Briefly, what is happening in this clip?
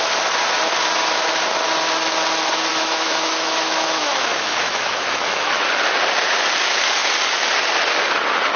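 Wind rushing over the onboard camera of an EasyGlider RC motor glider in flight, with the steady whine of its electric motor and propeller underneath.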